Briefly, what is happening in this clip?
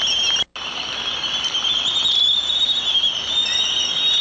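Seabird colony calling: a continuous chorus of high, wavering squealing calls.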